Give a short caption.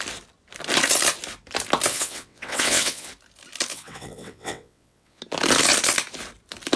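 Hands squeezing, stretching and pressing slime. First come rapid sharp clicks and pops of trapped air.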